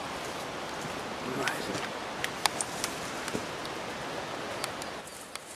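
Steady outdoor hiss of wet forest ambience, with a few small scattered ticks and snaps, and a faint voice briefly about one and a half seconds in.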